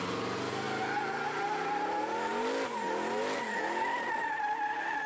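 Twin-turbo LS V8 of an Oldsmobile 442 revving hard and rising in pitch, with a dip about two and a half seconds in, while its spinning rear tires squeal steadily in a smoky burnout.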